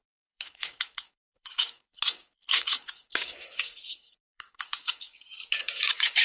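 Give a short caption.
Small plastic clicks and scraping from a tool-free M.2 NVMe SSD enclosure being closed and handled.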